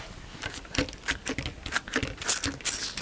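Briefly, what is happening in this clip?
A cleaning sponge handled right at the microphone.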